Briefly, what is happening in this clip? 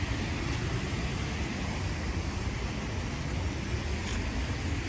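Steady rushing of the Deschutes River flowing in the canyon below, with an uneven low rumble on top.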